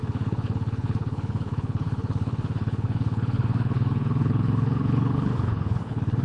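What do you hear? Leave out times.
Royal Enfield Bullet 500's single-cylinder four-stroke engine running under way.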